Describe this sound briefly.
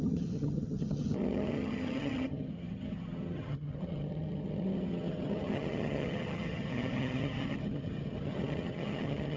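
Donkervoort D8 GTO-JD70's turbocharged Audi five-cylinder engine pulling hard, its pitch climbing slowly and dropping sharply at each gear change.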